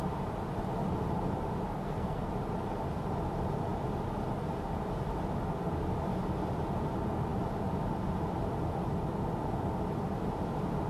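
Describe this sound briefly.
Steady in-cabin drone of a BMW F30 330d cruising at an even speed: road and tyre noise mixed with the hum of its straight-six diesel engine, with no gear changes or revving.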